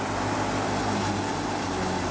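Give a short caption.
Al-Shehbaz wheat thresher, driven by a tractor, running steadily and loud while wheat sheaves are fed into its threshing drum. The tractor engine's steady low drone runs under the noise of the machine chewing through the straw.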